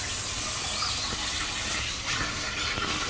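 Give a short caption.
Small birds chirping and calling over and over in the background.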